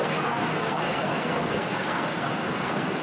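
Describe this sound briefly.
Outdoor street ambience: several voices talking indistinctly in the background.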